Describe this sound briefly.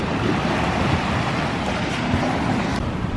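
Steady rush of Lake Superior waves washing on the shore, mixed with wind buffeting the microphone.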